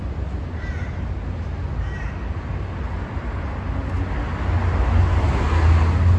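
Two short bird calls about a second apart, over a steady low rumble that grows louder near the end.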